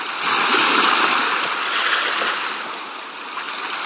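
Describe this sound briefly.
Ocean surf washing on a rocky shore.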